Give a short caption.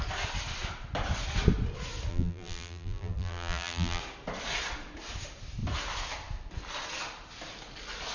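Hand-sanding a painted or puttied interior wall with an abrasive pad, in repeated rasping strokes with short breaks.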